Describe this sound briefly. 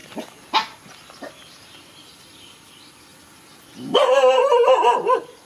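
A dog barking in four quick, high bouts.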